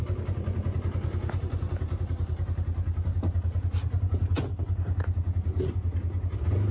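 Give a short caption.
2025 Polaris RZR XP 1000's twin-cylinder engine idling with an even pulsing beat.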